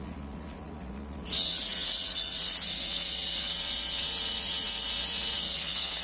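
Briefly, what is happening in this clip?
Coil tattoo machine buzzing steadily as it shades artificial practice skin.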